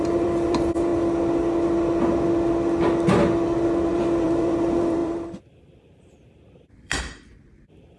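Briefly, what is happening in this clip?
Spatula stirring thick rava upma in a stainless steel pan, scraping and tapping sharply against the metal over a steady electric hum.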